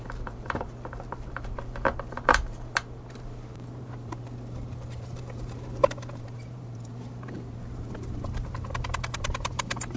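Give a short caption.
Hand screwdriver driving small screws through a clear plastic panel into a wooden hive box: scattered clicks and scrapes of the driver tip and screws.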